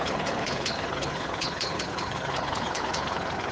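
Tractor engine running steadily while it drives a borewell pump through a shaft, with irregular light ticks over the top; the pump is not yet delivering water.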